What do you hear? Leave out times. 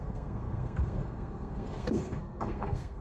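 Ikarus 412 city bus running, its engine a steady hum.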